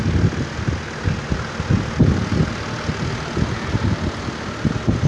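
Farm tractor's diesel engine running as the tractor drives and turns close by, with a low, uneven chugging.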